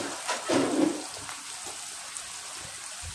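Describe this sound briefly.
Sliced onions frying in oil in an iron kadhai, a steady sizzle.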